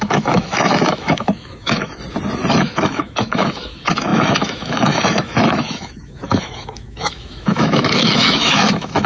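Paper wrapping torn and crinkled by hand off the top of a fireworks cake, in a run of short rips and rustles, with a longer, denser stretch of tearing near the end.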